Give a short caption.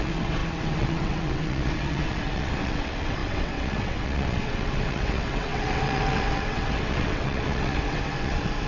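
Sport motorcycle's engine running at a steady cruise, its note drifting slightly up and down in pitch, over a constant rush of wind and road noise.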